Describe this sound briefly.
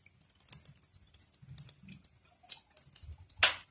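Kitchen utensils and cookware clinking, tapping and knocking on and off.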